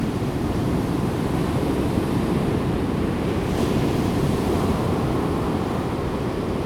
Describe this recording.
At the beach, Sound of the waves, Zoom H2n MS+XY